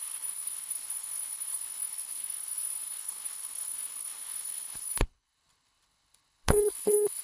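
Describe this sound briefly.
Phone-call audio taken straight from an HTC mobile phone.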